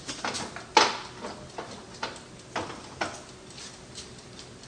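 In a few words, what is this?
refrigerator contents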